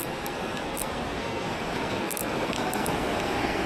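Steady rush of water from a low-head dam spillway, with a few faint high ticks over it.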